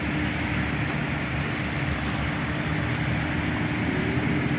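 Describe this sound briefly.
Steady outdoor noise of a flooded street: one constant low hum, like a running engine or motor, over an even rush.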